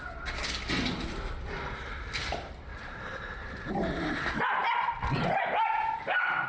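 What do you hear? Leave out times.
Two dogs at play, a pit bull and a small shaggy mixed-breed, barking and yipping in several separate bouts.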